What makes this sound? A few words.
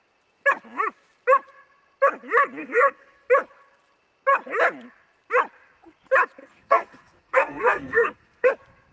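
dog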